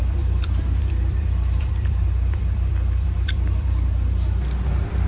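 A steady low rumble, with a few faint clicks about a half, one and a half and three and a half seconds in.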